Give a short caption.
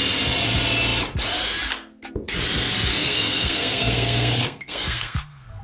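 Cordless drill/driver boring small holes into a wooden board.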